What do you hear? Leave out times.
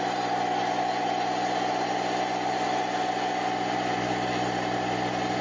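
Parkside PKZ 180 C5 tankless piston air compressor, with an 1100 W electric motor, running loud and steady just after being switched on: a mechanical hum with a thin high whine. It is quite noisy.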